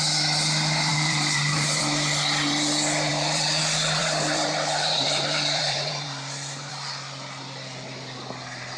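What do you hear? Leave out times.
Cummins 12-valve inline-six diesel in a pickup held at high revs during a burnout, with the rear tyres spinning on the pavement.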